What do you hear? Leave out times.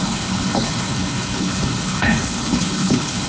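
A wooden spoon stirs ground beef, onion and tomato in a stainless steel pan over a low steady sizzle.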